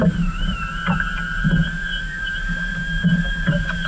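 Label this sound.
boat hull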